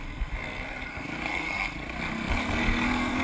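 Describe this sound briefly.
Dirt bike engine under race throttle, its revs climbing and dropping again and again as the rider accelerates and shifts over rough trail.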